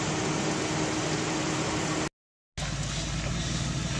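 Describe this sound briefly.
A steady engine-like drone with broad noise and a low hum.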